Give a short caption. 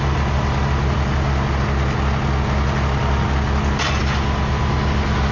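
Farm tractor engine running steadily as its front-end loader carries a heavy oak log.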